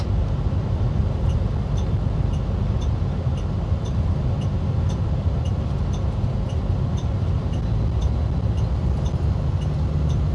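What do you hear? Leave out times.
MCI D4505 motorcoach heard from inside at highway speed: a steady low diesel engine drone and road noise.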